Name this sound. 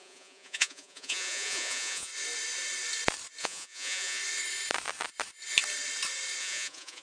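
drill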